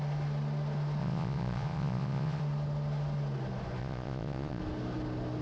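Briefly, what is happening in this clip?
The motor of an aluminium river boat running under way.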